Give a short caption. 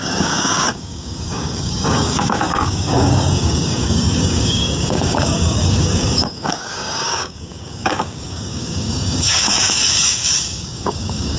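Socket ratchet clicking in short, irregular runs as the bolts of a car's underbody cover panel are undone, with scattered clanks of metal tools.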